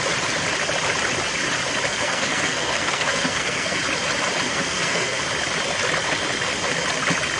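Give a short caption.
Small stream spilling over rocks into a shallow pool, a steady splashing and trickling of running water.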